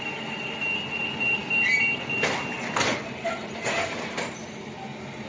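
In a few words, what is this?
train doors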